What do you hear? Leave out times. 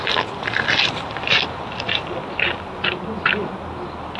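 Footsteps crunching on gravel.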